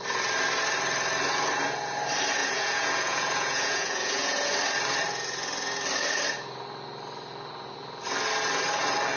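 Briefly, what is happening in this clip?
Single-spindle CNC wood lathe turning a wooden blank.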